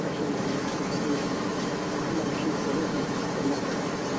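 John Deere 6900 tractor's diesel engine running steadily under load, pulling a mounted plough through the soil.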